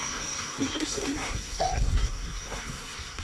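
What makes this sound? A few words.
insects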